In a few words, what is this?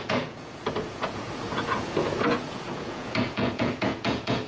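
hammer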